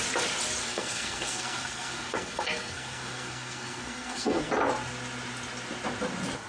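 Chopped onion sizzling in hot oil in an aluminium pot, stirred with a wooden spoon at first. A few light knocks and clicks break in, the loudest about four and a half seconds in.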